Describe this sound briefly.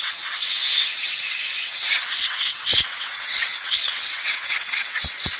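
Compressed-air blowgun hissing steadily as it blows packed sawdust and debris out of an Echo CS-310 chainsaw's clutch and bar-mount area, the hiss wavering as the nozzle is moved around.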